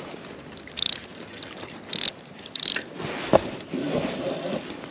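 Spinning reel drag ratcheting in three short bursts, about a second in, near two seconds and near three seconds, as a hooked trout pulls line off the reel.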